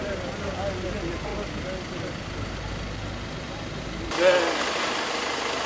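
A parked van's engine idling with a steady low rumble under people talking; about four seconds in the rumble cuts off abruptly and an outdoor sound bed with voices follows, with one brief loud exclamation.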